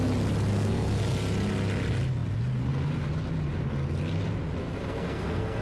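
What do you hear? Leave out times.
Engines of several off-road race buggies running hard on a dirt course, their pitch rising and falling as the drivers work the throttle, over a steady low drone.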